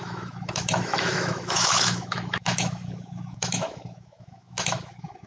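Typing on a computer keyboard: an irregular run of keystrokes and clicks over a low steady hum.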